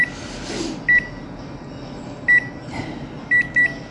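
Photocopier touchscreen key beeps: five short high beeps, one for each button press as the menus are stepped through, the last two in quick succession.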